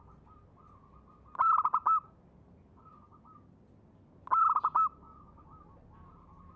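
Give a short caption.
Zebra dove (local perkutut) singing.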